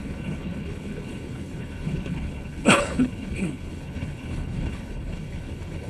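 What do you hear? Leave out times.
Passenger train running, a steady low rumble heard from inside the carriage.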